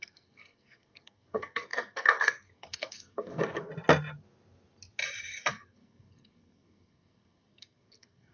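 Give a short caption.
A plastic toy diesel locomotive being handled and taken apart on a hard desk: irregular clicks, knocks and rattles of plastic parts.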